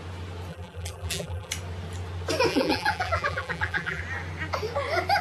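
Two people laughing hard in quick, high-pitched repeated bursts, starting about two seconds in, with a few light clicks before it.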